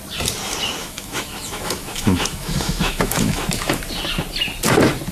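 Scattered small clicks, scrapes and rustles of hands working at a taped electrical power connector on a trolling motor's supply cable, with a single sharper, louder noise about five seconds in.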